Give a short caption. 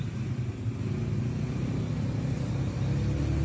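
ATV (quad bike) engine running and revving up several times, its pitch rising with each burst of throttle.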